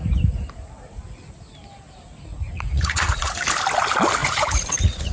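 A hooked fish thrashing and splashing at the water's surface on a rod and float line, starting about two and a half seconds in and lasting a few seconds.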